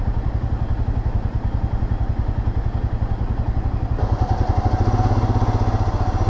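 Motorcycle engine running at low revs, heard from on the bike, with a steady low pulsing. About four seconds in it grows a little louder and a steady whine joins, as the bike picks up.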